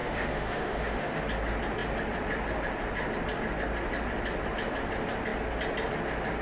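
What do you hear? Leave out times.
Computer keyboard keys clicking in irregular short runs as text is typed, over a steady background hiss and low hum.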